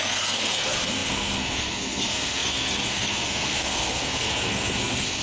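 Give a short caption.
Small-bag liquid packing machine running steadily: a continuous mechanical clatter over a low hum.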